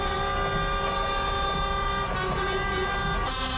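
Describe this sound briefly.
Several truck air horns sounding together in a long, steady chord over a low rumble.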